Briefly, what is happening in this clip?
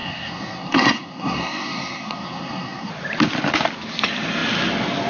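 Halved mud crabs being whacked to knock the guts out.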